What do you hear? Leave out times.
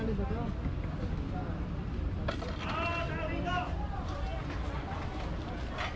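Busy street ambience.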